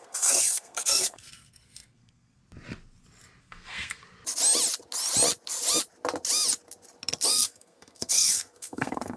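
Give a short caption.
Cordless drill/driver spinning in a dozen or so short bursts, each rising and falling in pitch, as it backs screws out of a small turbojet engine's casing.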